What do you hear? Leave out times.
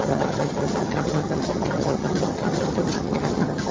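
A GWR 57xx 0-6-0 pannier tank steam locomotive running, heard from its footplate: a steady rhythmic clatter of the engine and wheels working, with steam hissing.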